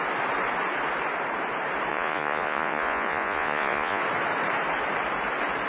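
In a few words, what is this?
audience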